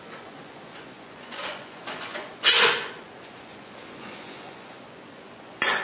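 Knocks and clacks of a toilet golf set: the putter being picked up and handled, with one loud knock about three seconds in, then two sharp clacks near the end as a ball is putted and reaches the plastic cup.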